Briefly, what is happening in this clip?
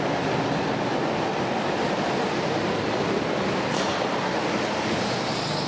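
Several go-kart engines running on an indoor track, blending into one steady, loud drone that fills the hall.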